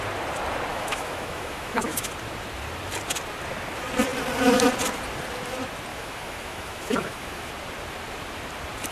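Tape being pulled off the roll and wrapped around a plastic milk jug to seal it shut, a continuous noise with a few light knocks as the jug is handled.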